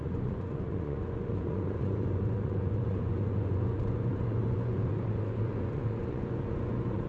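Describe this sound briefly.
Motor vehicle engine running steadily.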